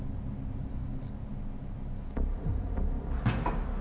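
A steady low droning rumble, broken by a sharp knock a little past two seconds and a louder knock with a rattle about three and a half seconds in.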